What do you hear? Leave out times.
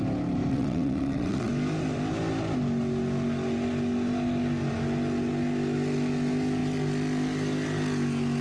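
Lifted 4x4 mud truck engine running hard at high revs while driving through mud, its pitch held steady.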